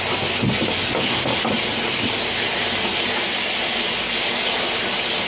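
Steady hiss of room tone, with a few faint clicks or knocks in the first two seconds.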